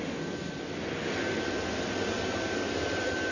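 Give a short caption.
A motor with a rush of air running at full speed, giving a steady high whine.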